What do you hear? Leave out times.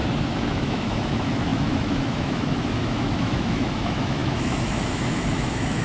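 Steady rush of flowing river water, an even noise with no separate splashes.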